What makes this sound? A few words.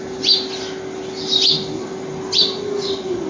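bird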